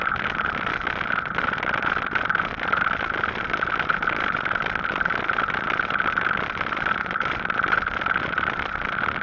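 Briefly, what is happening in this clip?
Steady riding noise from a Gazelle Paris C7 e-bike rolling along tarmac: tyre and wind rush with a steady hum over it.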